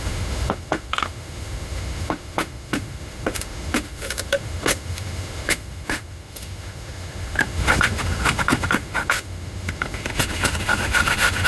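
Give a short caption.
Machete blade chopping into bamboo.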